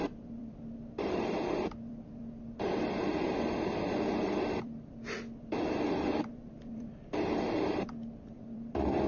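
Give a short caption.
Sony DAV-560 FM tuner being stepped up the band between stations.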